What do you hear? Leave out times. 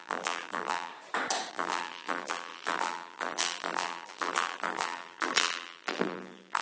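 Table tennis balls clicking off paddles and bouncing on the table in quick succession during backhand practice.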